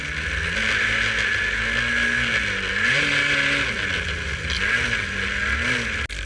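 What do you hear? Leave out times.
Ski-Doo snowmobile's two-stroke engine heard from on board while riding, its pitch repeatedly rising and falling as the throttle is blipped on and off.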